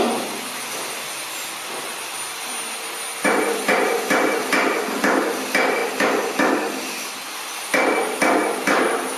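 Hammer blows on the steel of a Panzer IV tank's brake assembly, with a ringing tail on each blow. One blow at the start, a quick run of about nine strikes in the middle, then three more near the end.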